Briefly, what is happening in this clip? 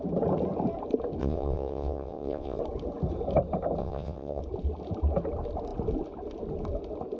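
Water sloshing and bubbling heard through an action camera's waterproof housing, partly underwater: a muffled low rumble with scattered small clicks and crackles.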